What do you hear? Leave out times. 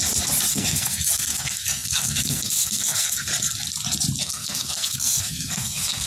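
A litter of standard schnauzer puppies playing and scuffling together, with a steady patter of many small clicks and rustles as their claws and bodies move on the floor and the toys.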